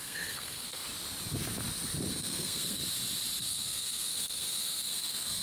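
Steady high-pitched chirring of insects, with gusts of strong wind buffeting the microphone now and then.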